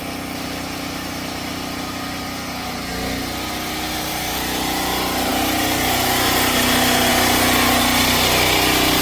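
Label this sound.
generator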